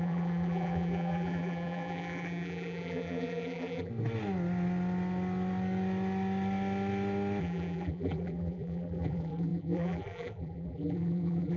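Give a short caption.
A car engine under hard acceleration on a race track, heard from inside the car.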